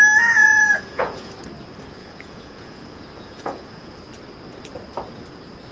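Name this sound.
rooster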